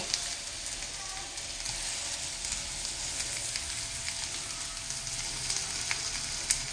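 Finely chopped raw prawns sizzling in hot oil with sautéed small onions in a kadai, a steady low sizzle. It opens with a brief clatter as they go into the pan.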